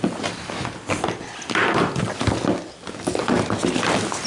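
Cardboard cigarette packs being handled and set down on a tabletop: an irregular run of light clicks, taps and rustles.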